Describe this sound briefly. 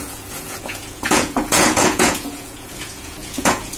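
Wooden spatula stirring thick khoa in a nonstick pan, scraping and knocking against the pan.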